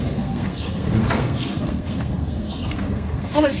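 Background chatter of onlookers with birds calling in repeated short, downward-sliding chirps. A voice rises clearly near the end.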